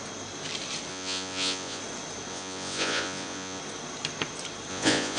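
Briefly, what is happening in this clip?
Spatula scraping and tapping on a camp plate while fried potato cubes are scooped off a paper towel and dropped onto the plate: a series of light clicks, clatters and brief rustles.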